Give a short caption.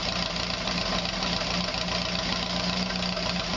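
Air-cooled flat-four engine of a VW Beetle running steadily at fast idle on hydrogen alone, its gasoline line disconnected, with all four cylinders firing.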